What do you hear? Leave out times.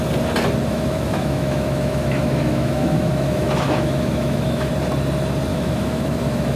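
Sany mini excavator's diesel engine running steadily as it digs.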